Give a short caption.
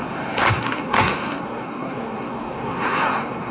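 Kitchen knife chopping onion on a wooden cutting board: a few separate sharp knocks.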